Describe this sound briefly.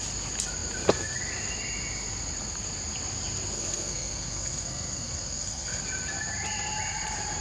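Steady high insect drone on two pitches from the forest, with a few faint bird calls.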